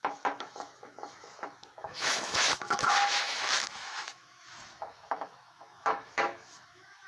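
Handling noise of a small plastic action figure: a run of light plastic clicks and taps as the detachable tails are worked, then a loud rubbing scrape close to the microphone about two seconds in, and two sharp taps about six seconds in.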